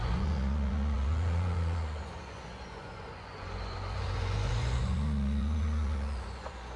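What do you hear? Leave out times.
Caterpillar-engined road train prime mover hauling three trailers, accelerating up through the gears. The engine note climbs in five steps and drops briefly at each gear change. As the rig goes by, a high whine of tyres and running gear falls away.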